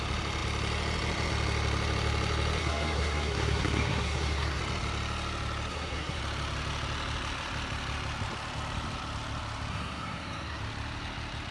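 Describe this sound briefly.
MV Agusta F3 800's 798 cc inline three-cylinder engine idling steadily.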